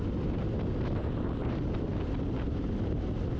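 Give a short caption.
Motorcycle riding along at a steady speed, recorded on board: the engine's steady rumble mixed with heavy wind rushing over the microphone.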